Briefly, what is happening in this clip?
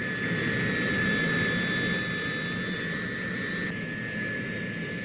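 Jet aircraft taking off: a steady roar of jet engines with a high whine.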